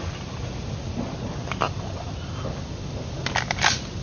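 Firearm being loaded: a faint click about two seconds in, then a quick run of sharp metallic clicks near the end as the magazine is seated and the gun is readied to fire.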